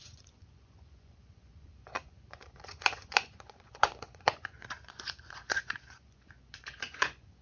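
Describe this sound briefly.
Small plastic items and packaging handled close up: crinkling, tearing and sharp plastic clicks in scattered bursts.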